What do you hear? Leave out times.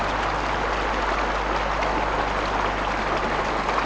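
Steady rushing of a shallow stream flowing over rocks, with a faint steady low hum underneath.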